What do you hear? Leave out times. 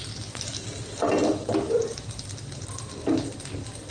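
Freshly added cooking oil sizzling faintly in a hot wok, with a few short bumps and scrapes as the wok is shifted and tilted on the gas burner to spread the oil.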